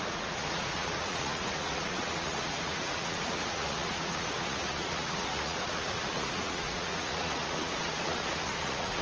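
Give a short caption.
Waterfall pouring over rocks: a steady, unbroken rush of falling water.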